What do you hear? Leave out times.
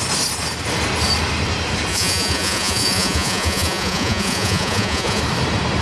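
CSX freight train passing close by: a steady rumble of steel wheels rolling over the rails as the boxcars go past.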